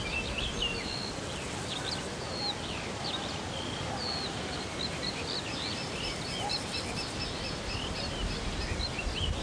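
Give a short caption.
Small birds chirping and calling with many short chirps and trills, over a steady low hum of outdoor background noise.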